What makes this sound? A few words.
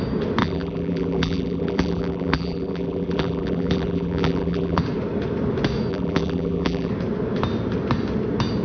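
hammer on anvil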